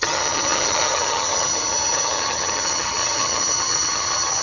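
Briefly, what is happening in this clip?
Escalera electric stair-climbing hand truck's drive running steadily with a high whine as it climbs a step.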